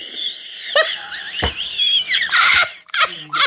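A woman laughing helplessly: high-pitched, wheezing, squealing laughter in short breathless bursts, with a single sharp click just before the middle.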